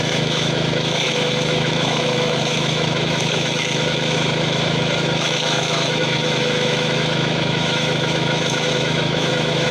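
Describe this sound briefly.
Gravely 5640 walk-behind tractor's 12 hp Kohler single-cylinder engine running steadily under load, driving a stump-grinder wheel that grinds into a tree stump.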